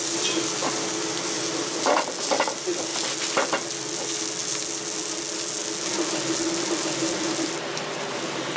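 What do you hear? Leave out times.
Meat sizzling as it fries in a pan, stirred with a utensil that scrapes and knocks against the pan.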